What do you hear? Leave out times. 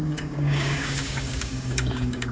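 Hermle 1050-020 clock movement ticking, its escapement beating in an even rhythm. The movement is fully wound yet runs only because it was tapped into motion, and it is slowing toward a stop, a sign that it will not keep going on its own.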